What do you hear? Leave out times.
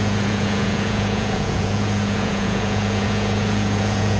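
Pitts Special aerobatic biplane's piston engine and propeller droning steadily, heard from inside the cockpit.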